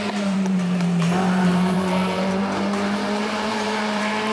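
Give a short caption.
Rally cars' engines running at high revs on a hill-climb course. The note holds steady.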